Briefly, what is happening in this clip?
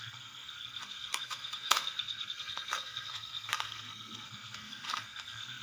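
Paper and foil packaging of a piston ring set crinkling and tearing as it is unwrapped by hand, in short irregular rustles and snaps. Behind it a steady chorus of frogs calling.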